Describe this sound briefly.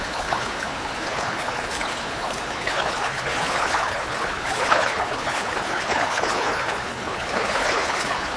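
Mountain stream running, a continuous rush of water.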